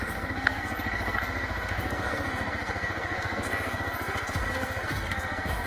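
Motorcycle engine running steadily under way, a fast even pulse of firing strokes, with a steady high whine alongside.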